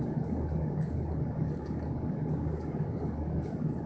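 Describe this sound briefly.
Bombardier Dash 8-100 twin-turboprop engines and propellers droning steadily, heard from inside the passenger cabin during the descent on final approach.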